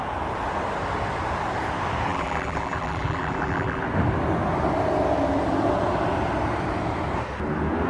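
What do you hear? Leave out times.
Steady traffic noise from cars on a busy city road.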